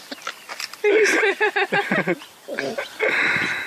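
A llama making throaty noises as it works up to spit, with a person laughing: a choppy run of sounds about a second in, then a longer raspy hiss near the end.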